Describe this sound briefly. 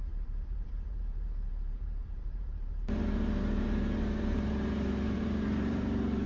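Four-wheel-drive's engine running as it drives slowly along a dirt bush track.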